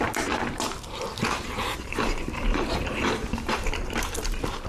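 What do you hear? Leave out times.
Chewing and biting of crisp, freshly made napa cabbage kimchi with Spam and rice: a steady run of short crunches and chewing sounds.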